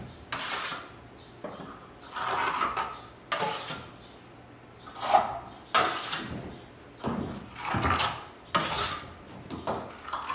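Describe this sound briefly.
Steel finishing trowel scraping Diamond veneer plaster across a drywall wall, about a dozen short strokes at an uneven pace, many starting with a sharp click of the blade.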